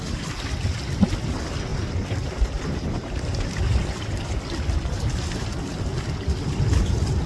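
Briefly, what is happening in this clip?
R211A subway train running along the line: a steady low rumble with a noisy rush over it and a few faint knocks from the running gear.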